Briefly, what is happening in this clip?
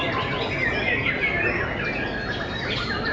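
White-rumped shamas (murai batu) singing at once: a dense, unbroken run of rapid whistles, chirps and harsh chattering notes.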